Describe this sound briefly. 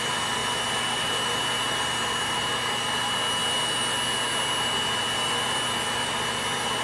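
Electric podiatry nail drill with a rotary burr running steadily, a constant high whine over a rushing hiss, as it grinds thickened toenails down to thin and smooth them.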